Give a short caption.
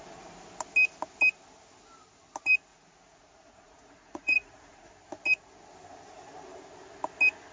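Handheld MaxiDiag Elite OBD scan tool beeping as its buttons are pressed: about eleven short, high beeps at irregular intervals.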